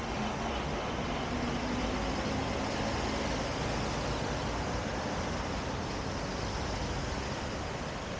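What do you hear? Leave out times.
Road traffic on a wide city street, a steady wash of passing cars and buses.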